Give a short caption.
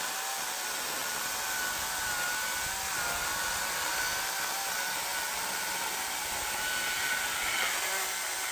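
Parkside PKSA 40-Li A1 cordless electric chainsaw, running on two 2 Ah batteries, cutting steadily through a thick knotty log, its motor whine wavering in pitch as it labours under load. The saw has much less power on these small batteries.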